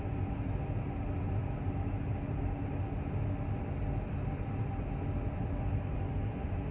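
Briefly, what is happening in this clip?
Steady cockpit hum of a parked, powered-up Airbus A350-900.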